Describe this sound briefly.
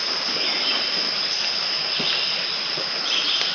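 Birds singing over a steady, high-pitched insect buzz.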